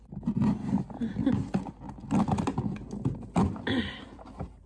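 Packaging being handled and opened: rustling and crinkling with a run of short clicks and knocks, the sharpest about three and a half seconds in.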